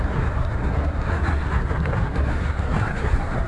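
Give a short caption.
Car driving steadily along a lane: a continuous low engine and road rumble with wind buffeting the microphone.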